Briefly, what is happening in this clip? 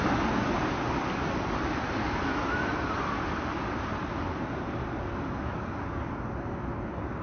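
Traffic noise on a snow-covered street.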